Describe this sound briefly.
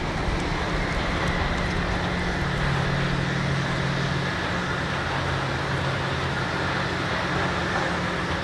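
Steady low engine hum over constant traffic noise.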